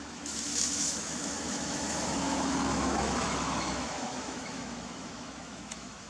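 A motor vehicle passing by, its engine and road noise growing to the loudest point about three seconds in and then fading away.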